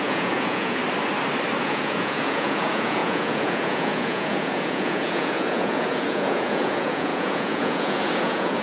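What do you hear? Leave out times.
240 kg double-arm dough mixer running, its motor, gearing and mixing arms working a large batch of bread dough in a steady loud mechanical rush, with sharp knocks now and then.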